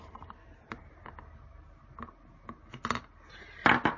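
Irregular light clicks and metallic taps from a carburettor body and small tools being handled, with a few louder knocks about three seconds in and again near the end.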